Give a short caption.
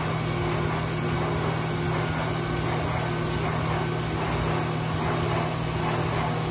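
Haas CNC vertical mill cutting a part under flood coolant.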